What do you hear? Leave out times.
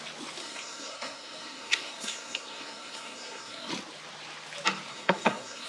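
Pork sizzling on a barbecue grill, a steady hiss with scattered pops and crackles, mixed with people chewing lettuce-wrapped food close to the microphone.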